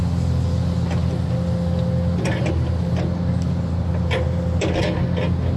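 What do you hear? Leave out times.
Hyundai crawler excavator's diesel engine running steadily under work.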